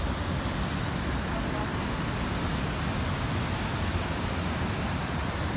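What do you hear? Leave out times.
Steady roar of rushing water from the Rhine Falls and the fast, churning river below it.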